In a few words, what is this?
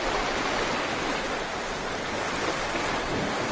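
ocean waves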